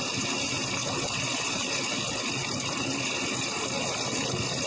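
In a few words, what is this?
simmering broth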